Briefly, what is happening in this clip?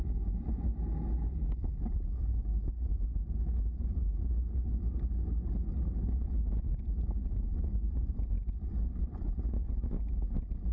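Mountain bike ridden fast over a dirt forest track, heard through a bike-mounted action camera: a loud, steady rumble of wind and ride vibration on the microphone, with continual small rattles and knocks from the bike over the bumpy ground.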